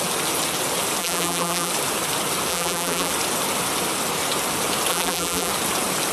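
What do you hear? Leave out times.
Steady rain falling: an even hiss of many drops that holds without a letup.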